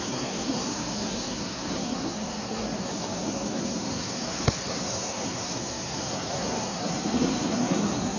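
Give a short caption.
Lima model Class 40 diesel locomotive running on a model railway, its small electric motor whirring and its wheels and those of the vans it hauls rattling along the track.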